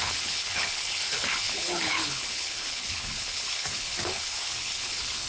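Onion, chorizo and cherry tomatoes sizzling in oil in a frying pan while a wooden spoon stirs them, with scattered scrapes and knocks of the spoon against the pan.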